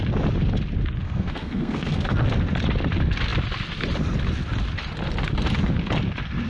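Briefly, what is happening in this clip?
Wind rumbling on a helmet-mounted action camera's microphone during a fast mountain bike descent, mixed with the tyres crunching over dirt and stones and the bike rattling and clattering over rocks and roots.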